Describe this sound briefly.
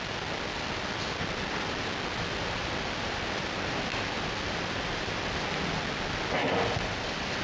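Brief, faint scrapes of a thin wire hand tool and fingers against moulding sand as a pouring cup is cut into a sand mould, loose sand crumbling away. The scrapes come a few times over a steady hiss.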